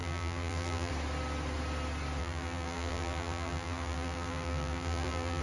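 Concrete mixer truck's diesel engine running at a steady speed with a constant low hum, driving the mixer drum.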